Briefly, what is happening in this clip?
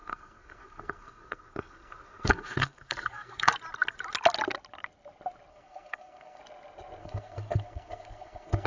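Muffled sound from a camera under water: water gurgling and bubbling in several bursts.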